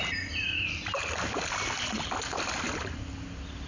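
Hooked trout splashing and thrashing at the water's surface as it is played on a fly rod, the splashes bunched about one to two and a half seconds in.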